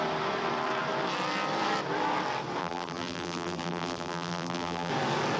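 Several speedway Superstock race cars with V8 engines running hard on track at once. Their engine notes rise and fall in pitch as they accelerate and pass.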